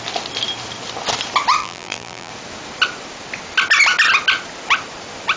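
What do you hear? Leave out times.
Pet rosella playing on a carpet: scattered light clicks, taps and rustles from its beak, feet and wings against the carpet and a toy.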